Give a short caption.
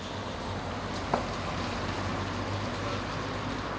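Steady hiss of tyres on a wet road, swelling slightly.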